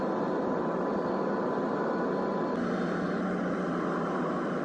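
Airliner cabin noise at a window seat: the steady rush of the jet engines and airflow on final approach. About three seconds in it changes abruptly to the lower rumble of the plane moving on the ground.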